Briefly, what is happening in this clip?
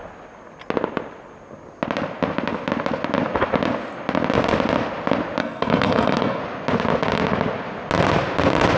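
Aerial fireworks shells bursting.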